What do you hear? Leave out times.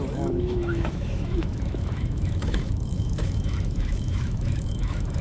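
Indistinct voices of people talking in the background over a steady low rumble, with scattered small clicks.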